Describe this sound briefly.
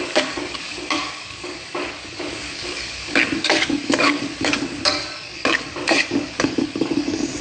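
Garlic, onion and ginger sizzling in hot oil in an aluminium pot.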